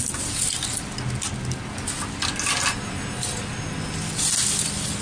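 Dry cut tree branches rustling and scraping as they are carried and handled, in several short bouts.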